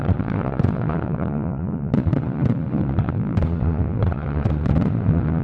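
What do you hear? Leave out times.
Fireworks display: a dense, unbroken barrage of shell bursts, sharp bangs and crackle over a low rolling rumble.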